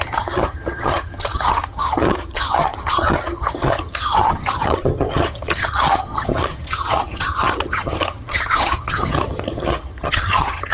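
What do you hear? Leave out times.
Close, crisp crunching and chewing as a person bites into a hard purple crystal candy, a dense run of irregular crackling crunches picked up by a clip-on microphone.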